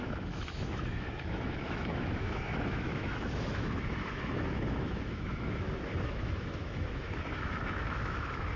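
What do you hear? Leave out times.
Wind buffeting the camera microphone over the tyre rumble of a mountain bike riding down a muddy dirt trail, with scattered clicks and knocks from the bike over bumps.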